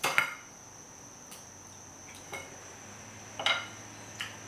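A knife and fork clinking and scraping against a plate while cutting grilled lamb: a few sharp clinks, the loudest about a third of a second in and again near the end. A steady, thin, high-pitched tone hums underneath throughout.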